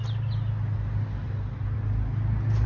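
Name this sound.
car engine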